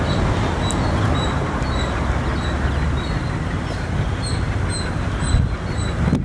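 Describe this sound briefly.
Twin ALCO WDG-3A diesel locomotives working a freight train at a distance: a steady low engine throb.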